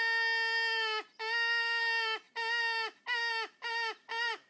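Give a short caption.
A man imitating a trumpeter hornbill with his voice.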